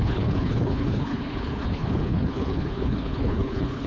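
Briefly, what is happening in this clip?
Diesel engine of a first-generation single-car DMU 'bubblecar' working hard as the railcar accelerates.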